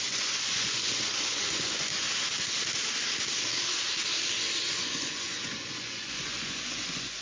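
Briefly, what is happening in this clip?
TOMIX N-gauge model of the Kintetsu 80000 series 'Hinotori' eight-car electric train running around a track loop: a rushing hiss of small metal wheels on the rails with the motor's hum.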